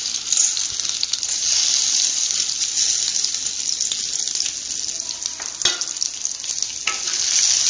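Chana dal and urad dal sizzling as they fry in a tablespoon of hot oil in a pan, being lightly roasted. A few sharp knocks come through the sizzle, and the sizzle grows louder about seven and a half seconds in.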